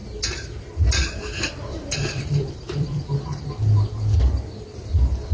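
A steel spoon scraping and clinking against a steel bowl of upma, a few short clicks in the first couple of seconds, followed by soft low chewing sounds.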